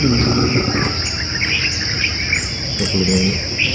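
Steady high-pitched chorus of night insects, such as crickets, with scattered short chirping calls over it.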